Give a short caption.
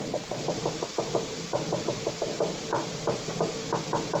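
Felt-tip marker dabbing dots onto a sheet of paper lying on a wooden table.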